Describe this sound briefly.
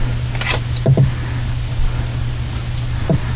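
Soft, irregular taps of an ink blending brush dabbing on an ink pad and on paper through a plastic stencil, about a dozen small taps spread unevenly.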